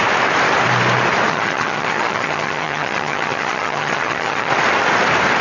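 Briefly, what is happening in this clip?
Applause: a steady, even clapping of many hands.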